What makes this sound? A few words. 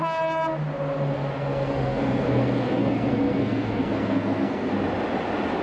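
diesel train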